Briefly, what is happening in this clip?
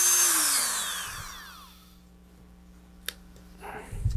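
Small handheld power drill running with a steady high whine as it bores out the hole in the bottom of an ejection charge cup one size larger.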